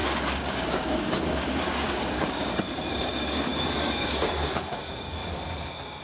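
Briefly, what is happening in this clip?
An HTM RegioCitadis low-floor tram approaches round a curve and passes close by, its wheels rumbling and clattering over the rails, with steady whining tones above the rumble.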